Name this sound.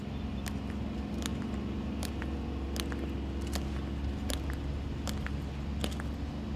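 footsteps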